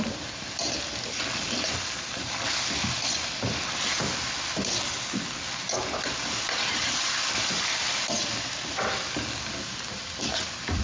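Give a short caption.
Beef and onions stir-frying in a steel wok with oyster and soy sauce: a steady sizzle, with a metal spoon scraping and clanking against the pan as the meat is stirred.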